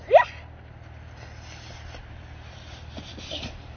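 A child's short, rising vocal cry, like a gasp, about half a second in, followed by a faint rustle of snow as he slides down the pile.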